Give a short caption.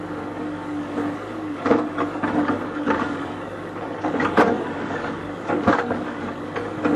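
JCB backhoe loader's diesel engine running steadily, with repeated irregular clunks and knocks as the backhoe bucket works against river boulders.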